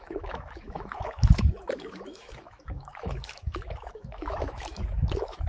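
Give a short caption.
Canoe paddled with a double-bladed paddle: the blades dip and pull through the water in uneven strokes, with splashing and dripping from the blades.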